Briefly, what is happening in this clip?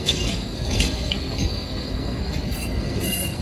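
Low-floor city tram passing close by on a curve, its wheels squealing steadily against the rails over a low running rumble, with scattered clicks.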